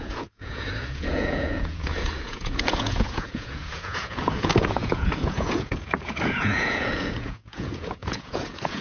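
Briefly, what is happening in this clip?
Irregular scraping and knocking of a KTM Freeride dirt bike being handled on rocks.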